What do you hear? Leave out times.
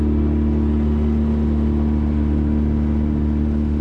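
Boat's outboard motor running steadily at cruising speed, with wind and water noise over it.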